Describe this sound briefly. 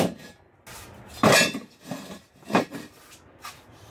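Steel car wheel rims set down on a wooden workbench.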